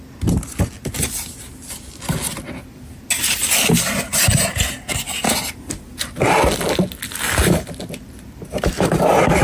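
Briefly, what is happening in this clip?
An album's packaging and contents being handled: rustling, scraping and sliding of paper and card in irregular bursts.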